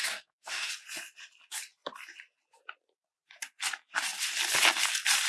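Nylon backpack fabric rustling and crinkling as hands open the top compartment and rummage inside, in irregular bursts, then a short lull. Near the end comes a longer, denser spell of crinkling as a plastic hydration reservoir is handled and lifted out.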